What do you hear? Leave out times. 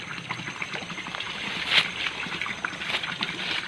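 Water trickling steadily into a small fish pond from its inflow channel, just opened so the water runs again.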